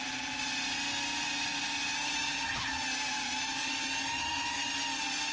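GEPRC CineLog35 ducted cinewhoop FPV drone's motors and propellers whining at a steady pitch in flight, with a brief dip and rise in pitch about two and a half seconds in as the throttle changes.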